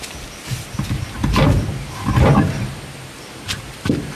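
Heavy truck wheel and tyre being shoved and rolled into place against the hub: two scraping, shuffling shoves in the middle, then a sharp knock near the end.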